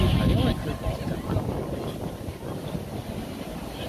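A person's voice talking briefly in the first second, then a steady low outdoor rumble with no clear source.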